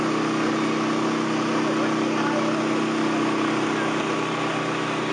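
A steady machine hum with an even hiss, holding the same pitch and level throughout.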